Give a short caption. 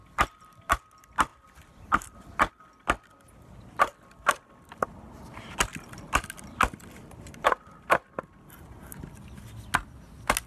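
A wooden baton striking the spine of a Ka-Bar Becker BK2 knife, driving the blade down into a hard log to split a slab off one side.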